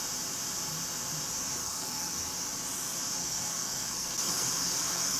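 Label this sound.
hot air station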